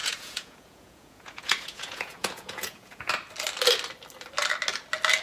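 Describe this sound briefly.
Household packaging being handled.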